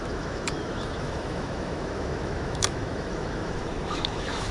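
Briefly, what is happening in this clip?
Wind buffeting the microphone over water lapping against a kayak.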